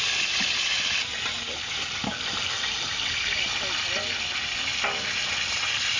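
Pieces of tilapia sizzling steadily as they deep-fry in hot oil in a large wide pan, with a couple of light metal clinks from the cooking utensils.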